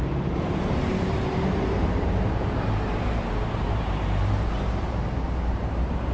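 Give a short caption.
City road traffic: a steady mix of engine and tyre noise from passing vehicles, with the pitched hum of engines rising and falling as they go by.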